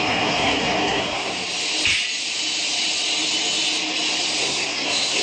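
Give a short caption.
A drill press running as it drills into a mild-steel tube frame, with a steady motor hum.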